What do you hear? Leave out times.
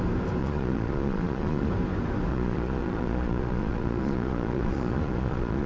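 Steady flight-deck noise of a Gulfstream G650 business jet descending on approach: a constant rush with a low hum and a few faint steady tones underneath.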